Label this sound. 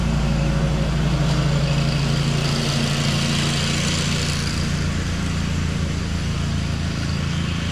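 lawn mower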